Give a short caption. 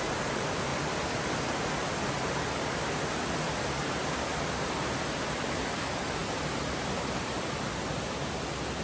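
Steady rush of a small forest stream cascading over rocks.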